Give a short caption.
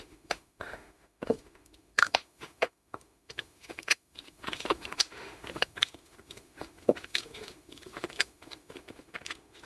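Close-miked chewing and crunching of a mouthful of rice with crisp fried anchovies, dense irregular crackles and wet mouth clicks.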